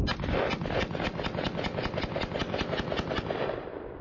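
Gun fired in a rapid string of about fifteen shots, roughly five a second, for about three seconds, then the echo dies away.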